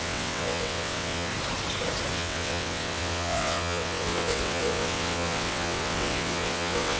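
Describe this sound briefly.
Steady rain falling on surfaces.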